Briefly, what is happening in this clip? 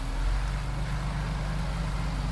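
Diesel engine of heavy earthmoving machinery running, its pitch rising and falling as the throttle changes.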